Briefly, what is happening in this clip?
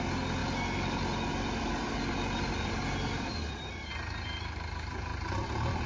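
Diesel engine of a JCB 3DX backhoe loader working.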